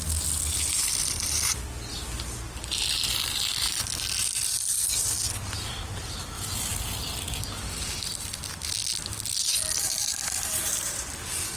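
Thin outer membrane being peeled off a raw beef liver by hand: a tearing, rasping sound that comes in several drawn-out pulls.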